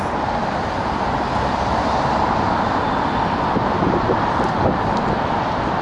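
Steady city road traffic noise, a continuous hum of passing cars.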